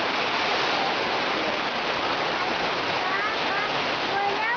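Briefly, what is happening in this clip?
Steady rush of fast-flowing stream water.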